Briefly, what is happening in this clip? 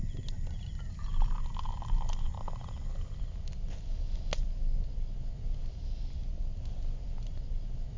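Wood fire burning in a metal fire pit, crackling with a few sharp pops over a steady low rumble. Insects chirp faintly in the background.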